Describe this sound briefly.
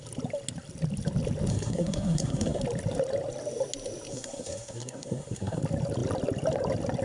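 Scuba breathing through a demand regulator underwater.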